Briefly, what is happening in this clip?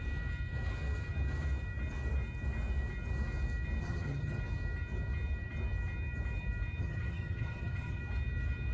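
Freight cars of a Union Pacific train rolling steadily past a grade crossing: a continuous low rumble and clatter of wheels on rail. Steady high ringing tones sit over the rumble throughout.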